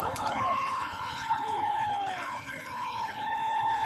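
Men's voices in long, drawn-out, high-pitched calls, with held notes that slide slowly down in pitch. Several overlap near the start, and another long call comes in the second half.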